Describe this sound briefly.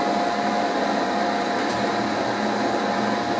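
Otis hydraulic elevator car in motion, heard from inside the car.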